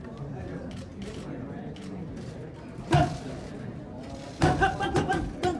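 Boxing gloves cracking on focus mitts: one sharp pop about three seconds in, then a quick flurry of about six hits a second and a half later. A low murmur of voices runs underneath.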